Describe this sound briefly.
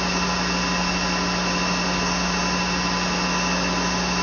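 1983 Monarch 10EE toolroom lathe with its 5 hp DC variable-speed drive, running steadily at 2,000 RPM under power feed on a finish cut in 12L14 steel: a strong, even hum with several steady whining tones that never change pitch.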